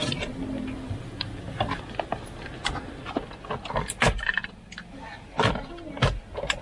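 Irregular sharp clicks and knocks of the car's plastic lower dashboard trim panel being handled and pressed on its clips, with three louder knocks about four, five and a half and six seconds in.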